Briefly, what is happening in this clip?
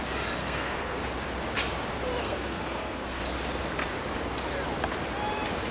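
Steady high-pitched drone of insects, with a few faint knocks.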